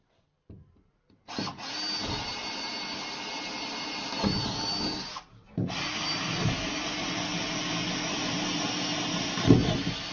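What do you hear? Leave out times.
Cordless drill boring holes through a fibreglass hull in short bursts, over several edited clips.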